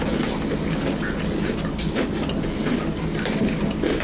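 Close-up chewing of celery with peanut butter: scattered small crunches and wet mouth clicks.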